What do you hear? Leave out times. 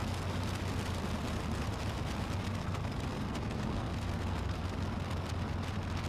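Aeronca Chief's engine running at low power with wind on the microphone as the taildragger comes down onto a grass runway.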